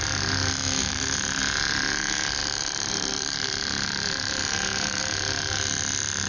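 Electric pet hair clippers running steadily, a constant buzzing hum with a hiss, as the blade shaves off a dog's thickly matted coat.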